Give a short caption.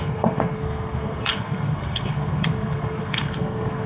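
Hand-worked arbor press and slug mold: scattered sharp clicks and taps at irregular intervals as the ram, mold and lead slugs are handled, over a faint steady hum.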